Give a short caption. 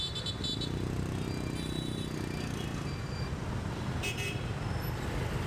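Dense city traffic, mostly motorbikes and scooters with some cars, running in a steady low engine rumble. Several short horn toots sound over it.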